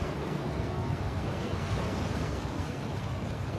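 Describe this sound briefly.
Lake Superior waves washing against a rocky shore.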